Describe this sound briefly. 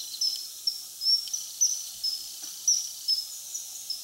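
Common kingfishers calling.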